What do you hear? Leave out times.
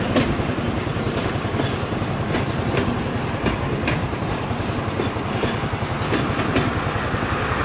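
A freight train's wagons rolling past, with rattling and clicking as the wheels run over the rail joints.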